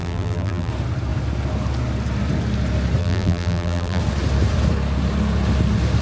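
A boat's engine running steadily under way, a low even hum with the rush of water and wind, slightly louder towards the end.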